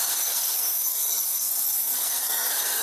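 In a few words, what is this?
drill, plasma cutter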